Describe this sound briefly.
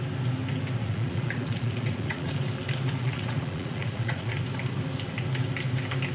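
Food frying in hot oil in a pan: a steady sizzle dotted with many small crackles and pops over a low steady hum.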